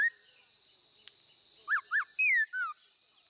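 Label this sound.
laughingthrush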